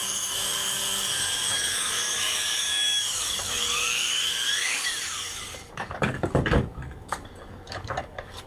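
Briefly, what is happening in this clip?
Handheld rotary tool with a cut-off wheel cutting through a wire test antenna.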